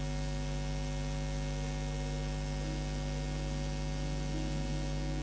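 Steady electrical mains hum, a stack of unchanging tones at an even level.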